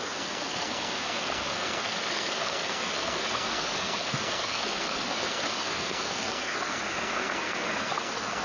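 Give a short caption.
Small waterfall rushing steadily into a rocky plunge pool.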